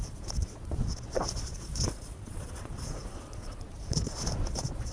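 Footsteps crunching on a dry dirt trail, with dry grass rustling; an uneven run of crunches, the loudest about four seconds in.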